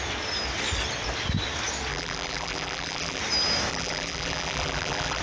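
A large flock of migrating birds in the trees: a steady hiss of many calls with scattered short, high chirps, growing a little louder about three and a half seconds in. A single soft thump about one and a half seconds in.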